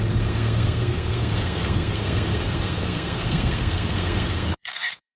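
Heavy rain on a moving car, heard from inside the cabin: a steady hiss of rain over a low road and engine hum. About four and a half seconds in it cuts off abruptly, and a short camera-shutter click follows.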